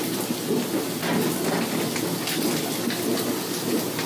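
Crackly rustling and clatter of a dish being put into a microwave oven, with one sharp knock just over a second in and a few lighter knocks after it.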